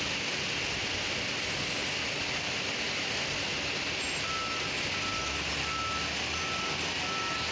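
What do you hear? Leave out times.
LOVOL wheel loader's diesel engine running steadily as it works.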